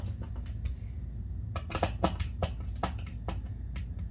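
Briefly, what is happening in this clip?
Hand screwdriver tightening screws into a plastic drawer slide rail on a particleboard panel.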